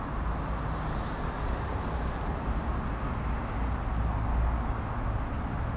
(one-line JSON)
{"title": "Berlioz, León Moderno, León, Gto., Mexico - Caminando por el Parque de la Mona.", "date": "2021-12-13 18:44:00", "description": "Walking by Parque de la Mona.\nI made this recording on december 13th, 2021, at 6:44 p.m.\nI used a Tascam DR-05X with its built-in microphones and a Tascam WS-11 windshield.\nOriginal Recording:\nType: Stereo\nEsta grabación la hice el 13 de diciembre de 2021 a las 18:44 horas.", "latitude": "21.11", "longitude": "-101.67", "altitude": "1801", "timezone": "America/Mexico_City"}